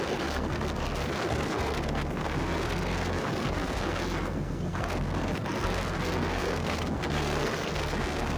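Loud wind noise buffeting the microphone of a Honda CG125 motorcycle under way, with its single-cylinder four-stroke engine running underneath.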